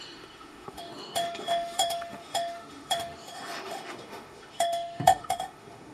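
Cowbell on a cow's neck clanking as the cow moves its head: a string of about ten irregular ringing clanks from about a second in to about five and a half seconds in, the loudest near the end.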